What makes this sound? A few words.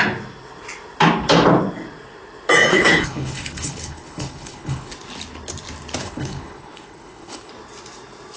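pouring water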